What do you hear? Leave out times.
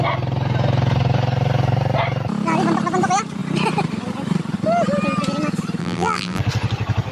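Motorcycle engine of a sidecar tricycle running steadily under way, heard from inside the sidecar.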